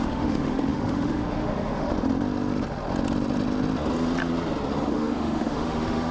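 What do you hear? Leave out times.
Dirt bike engine running close to the microphone, revs rising and falling over and over as it is ridden up a rough dirt trail.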